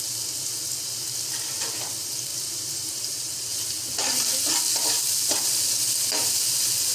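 Diced onions sizzling in oil in a kadai. About four seconds in, a spatula starts stirring and scraping them around the pan, and the sizzle gets louder, with a few short scrapes against the pan.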